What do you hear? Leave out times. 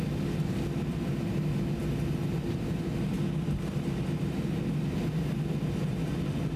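Steady drone of an Airbus A320 cabin before takeoff, with a constant low hum.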